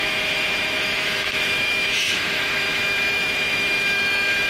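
Steady low flight-deck hum of a Boeing 737-800 on the ground, with several faint steady tones over a light hiss, a small tick about one and a half seconds in and a soft brief hiss about two seconds in.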